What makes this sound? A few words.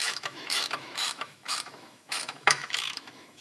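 ratchet wrench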